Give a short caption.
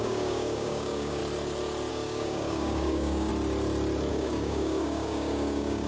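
Parkside electric nibbler running as it cuts through the van's sheet-steel side panel: a steady motor sound with a busy mechanical chatter.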